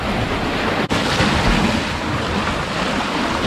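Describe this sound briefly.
Sea waves surging and splashing among concrete tetrapod breakwater blocks in rough water, with wind on the microphone.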